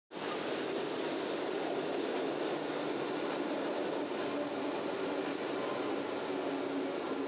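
Freight train of hopper cars and Union Pacific diesel locomotives crossing a wooden trestle bridge, a loud steady rumble that cuts in abruptly a moment in.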